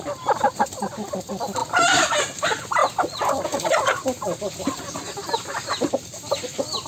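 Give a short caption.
A flock of hens and roosters clucking and calling as they forage.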